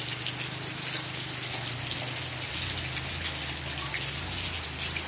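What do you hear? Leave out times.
Steady rain falling, with the patter of individual drops and a low steady rumble underneath.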